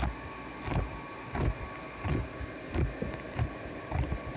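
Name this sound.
slime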